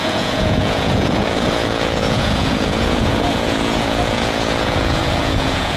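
Jet engines of a twin-engine wide-body airliner at takeoff thrust as it rotates and lifts off: a steady rushing noise with a low rumble. A held engine drone runs through the middle of the clip.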